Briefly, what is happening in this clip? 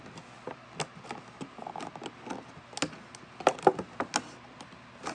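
A toy's clear plastic and cardboard packaging being cut and pulled open by hand: irregular sharp crackles, clicks and small knocks of stiff plastic.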